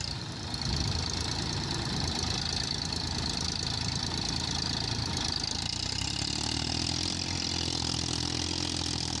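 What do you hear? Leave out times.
Massey Ferguson 1035 DI tractor's diesel engine working hard under load, its pitch rising and falling as it drags a trailer heaped with soil through deep mud.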